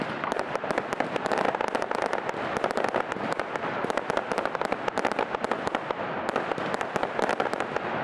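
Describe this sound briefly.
Fireworks going off.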